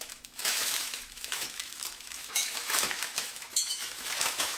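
Clear plastic wrap and white foam packing being pulled and crinkled off a metal chair part, in irregular bursts of rustling and crackling.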